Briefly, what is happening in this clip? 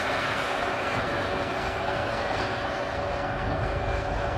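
Diesel engine of an S200 shunting locomotive working under load as it hauls a dead ST40s locomotive past, a loud pulsing low rumble with wheel noise on the rails.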